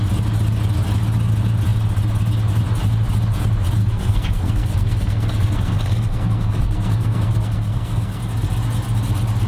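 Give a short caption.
V8 engine of a 1970 Plymouth Superbird muscle car running at a steady, loud idle.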